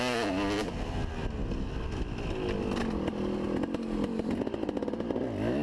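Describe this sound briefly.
2003 KTM 250 SX two-stroke single-cylinder motocross engine, ridden on a dirt track, revving up and down with the throttle and gear changes. Its pitch rises and falls many times.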